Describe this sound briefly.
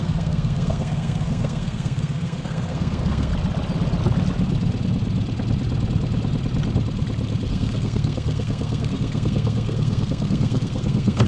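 Small tiller outboard motor running steadily as it pushes the boat along.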